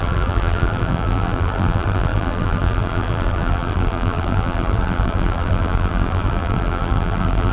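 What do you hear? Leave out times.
Helicopter in cruise flight heard from inside the cabin: a loud, steady drone of turbine engine and rotor, with a faint steady whine above it.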